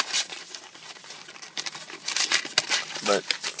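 Plastic shrink wrap crinkling and tearing as a sealed box of trading card packs is unwrapped, in irregular rustles.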